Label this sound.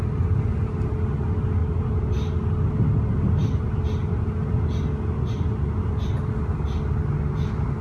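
train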